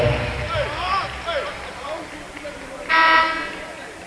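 Basketball arena horn sounding once, a short buzz of about half a second about three seconds in, over the murmur of the crowd. It is the horn that calls a substitution during the jump-ball stoppage.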